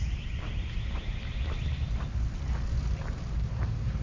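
Footsteps on pavement, a faint knock about every half second, over a steady low rumble of wind on the microphone. A high buzzing trill runs through the first half and stops about two seconds in.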